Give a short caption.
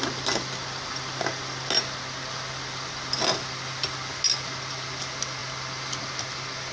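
Light clicks and taps of a Baofeng UV-82 handheld radio's circuit board and aluminium chassis being handled and fitted back together.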